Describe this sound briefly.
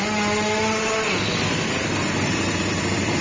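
Small drag-race motorcycle engines revving, the pitch rising and falling again and again. After a sudden cut, an engine holds a steady high note.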